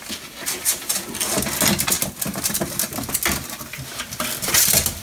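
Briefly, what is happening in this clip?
Ferrets moving about and feeding in a wooden hutch: scattered soft scratches, rustles and taps.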